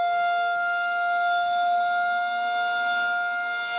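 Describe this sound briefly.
Federal Signal 2001-130 rotating electromechanical siren sounding the steady alert signal: one unchanging tone that swells and fades in loudness as the horn turns toward and away from the listener.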